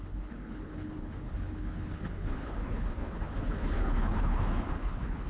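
A car drives past, its sound swelling to loudest about three and a half to four and a half seconds in and then fading away.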